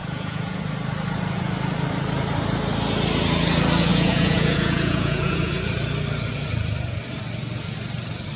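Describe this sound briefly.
Road traffic.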